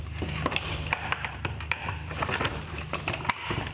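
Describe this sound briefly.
A screwdriver prying and scraping at the black plastic clips pressed onto the metal mounts of a Tesla Model 3 headlight reflector, a dense run of clicks, scrapes and creaks of hard plastic.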